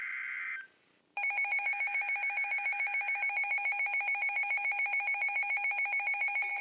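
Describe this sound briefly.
NOAA Weather Radio emergency alert. The last burst of the shrill warbling SAME data header ends.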